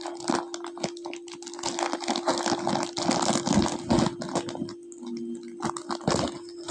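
Plastic courier mailer being crinkled and torn open by hand: irregular crackling with sharp snaps, busiest about three to four seconds in.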